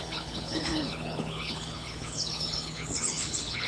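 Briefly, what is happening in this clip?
Egrets calling at a nest: rapid high chirping and ticking chatter.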